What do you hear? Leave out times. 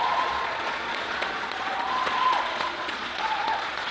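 Audience applauding.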